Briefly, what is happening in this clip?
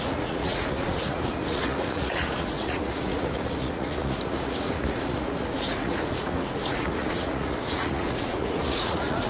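Footsteps on an asphalt path with rustling from the handheld phone, over a steady faint background noise.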